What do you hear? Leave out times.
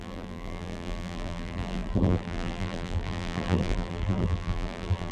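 Wind buffeting an action camera's microphone while riding a bicycle at speed, over a low rumble of tyres on the road, with occasional sharp knocks from bumps.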